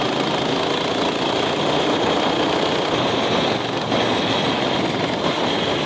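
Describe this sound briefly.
A mini bike's small engine, about 80 cc, running steadily under load while the bike is ridden.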